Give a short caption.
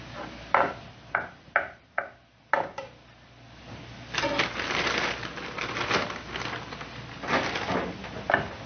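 Kitchen prep on a wooden cutting board.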